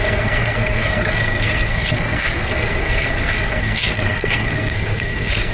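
Whitetail deer walking through dry grass and fallen leaves: scattered light rustles and ticks at an uneven pace, over a steady hiss with a faint low hum.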